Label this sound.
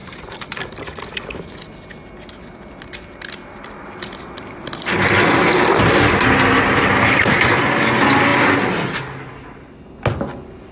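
strapping machine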